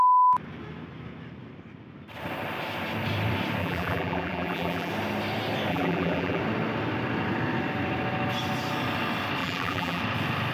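A loud, high, steady test-tone beep lasting under a second, then, from about two seconds in, a Bajaj Pulsar 150 motorcycle's single-cylinder engine running steadily.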